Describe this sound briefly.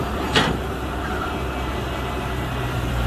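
Heavy earthmoving machinery's diesel engine running steadily at a low pitch as an excavator loads a dump truck.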